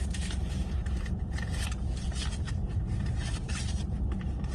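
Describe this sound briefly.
Car engine idling, a steady low hum heard inside the cabin, with scattered rustling and light scraping from rummaging through a purse for cash.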